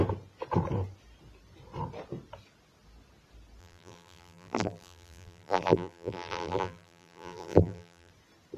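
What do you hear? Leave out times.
Cardboard tissue box being handled and set down: a series of dull knocks with short rustles.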